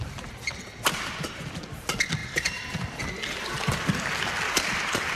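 Badminton doubles rally: a quick string of sharp racket strikes on the shuttlecock and players' shoes squeaking on the court, with crowd noise swelling over the last couple of seconds.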